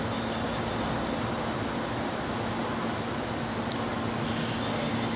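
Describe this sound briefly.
Meitetsu 3300-series electric train standing at the platform with a steady electrical hum.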